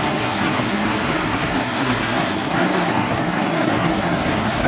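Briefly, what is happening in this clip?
Ocean surf washing in at the water's edge.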